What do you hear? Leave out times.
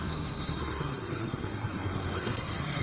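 Steady engine rumble and road noise of a vehicle driving through city street traffic, heard from on board.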